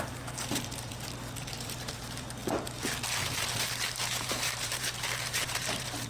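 Clear plastic food-handling gloves crinkling and rustling as hands press a sandwich and scoop croquette filling from a plastic tub, with a sharp knock about two and a half seconds in. A steady low hum runs underneath.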